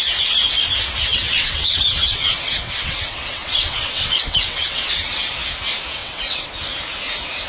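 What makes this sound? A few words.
parakeet flock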